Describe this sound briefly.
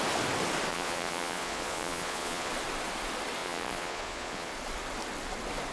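Sea surf.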